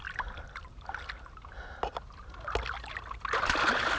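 Small splashes and water sloshing around a hand holding a released asp in the water at a boat's side, then a loud splash about three and a half seconds in as the fish kicks free and swims off.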